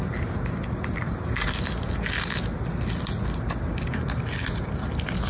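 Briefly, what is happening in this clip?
Small dog biting and chewing a freeze-dried capelin treat, with irregular crisp crunches and crackles as the dried fish breaks apart.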